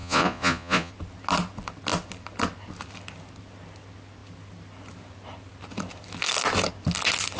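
Beaded slime being stretched and squeezed by hand: a quick run of small sharp clicks and pops for about three seconds, then after a lull two longer crackling, tearing sounds near the end.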